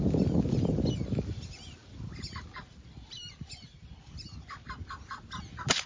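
Ducks calling: several short runs of harsh notes, the longest a quick string of about six, over a low rumble in the first second and a half. A single sharp crack comes just before the end.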